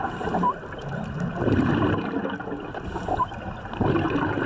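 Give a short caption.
Underwater bubbling and gurgling of scuba divers' exhaled air from their regulators, heard as a loud, uneven rushing noise.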